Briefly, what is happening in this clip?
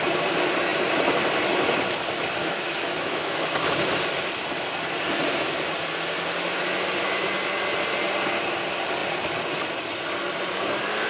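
Car driving along a road: steady tyre and engine noise.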